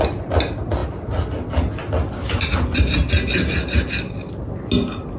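Table knife sawing back and forth through a baked, cheese-topped tortilla wrap on a ceramic plate, a rasping scrape with each stroke. A single sharp tap near the end.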